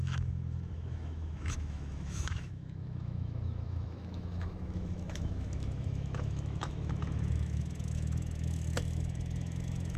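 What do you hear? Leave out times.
Wind buffeting the microphone of a helmet-mounted action camera on a moving bicycle: a low rumble that swells and eases.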